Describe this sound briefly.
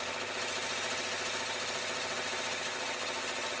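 Ricoma embroidery machine stitching at speed, a fast, even needle pulse over a motor hum, steady throughout as it sews the placement outline of a lettering design.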